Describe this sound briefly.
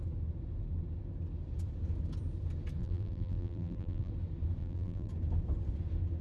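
Car driving on a wet road, heard from inside the cabin: a steady low rumble of engine and tyres on wet pavement.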